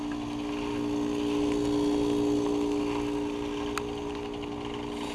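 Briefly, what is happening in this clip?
Carrier Comfort heat pump outdoor unit running in its defrost cycle.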